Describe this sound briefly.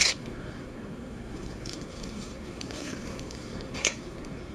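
Plastic model-kit parts being handled and set down on a wooden table.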